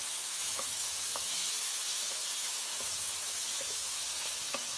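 Cauliflower florets and sausage slices sizzling in butter in a non-stick frying pan, stirred with a wooden spatula that clicks against the pan now and then.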